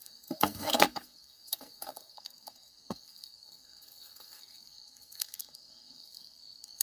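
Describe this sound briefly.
Steady chirring of insects.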